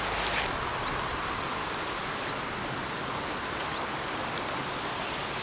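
Steady outdoor background hiss of the riverbank, with a brief rustle in the first half second and a few faint, short, high chirps scattered through it.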